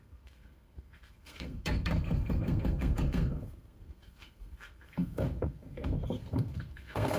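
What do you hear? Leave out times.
A hammer beating the edge of a thin sheet-metal strip clamped in a bench vise, turning it into a slight curved lip.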